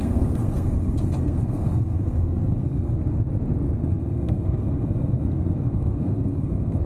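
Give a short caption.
Cabin noise of a Boeing 787-9 during its landing rollout: a loud, steady low rumble of engines and wheels on the runway.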